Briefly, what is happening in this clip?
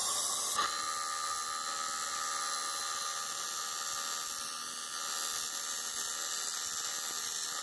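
AC TIG welding arc on an aluminium LS cylinder head, buzzing steadily as 4643 aluminium filler rod is added to build up a repair.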